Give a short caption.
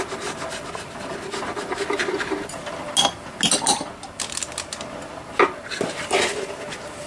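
Paintbrush rubbing softly over paper.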